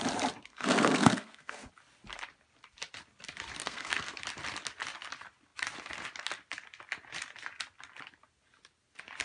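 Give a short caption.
Plastic bag wrapping crinkling and rustling in irregular bursts as polyurethane body-kit parts are pulled from their packaging and handled, with the cardboard box shifting now and then.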